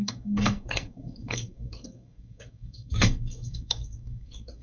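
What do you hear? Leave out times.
Trading cards being handled and sorted on a table: irregular clicks and taps over a low steady hum.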